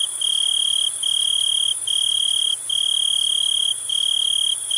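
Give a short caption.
Insects chirping.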